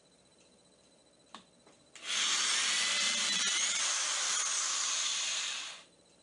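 A handheld power drill runs for about four seconds, working into a wooden frame. There is a single click just before it starts.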